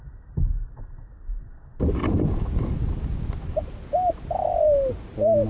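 A sharp knock about two seconds in, then a spotted dove cooing: a few short rising-and-falling notes and one longer falling note.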